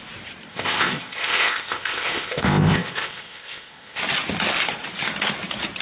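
Handling noise from plastic bags and cloth being rummaged through in a packed bag, with a single heavy thump about two and a half seconds in.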